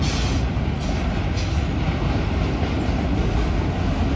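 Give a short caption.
Freight train of autorack cars rolling steadily past: a continuous rumble of steel wheels on rail, with scattered clanks and rattles from the cars.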